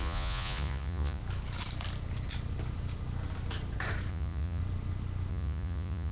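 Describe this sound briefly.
Steady low hum with no speech.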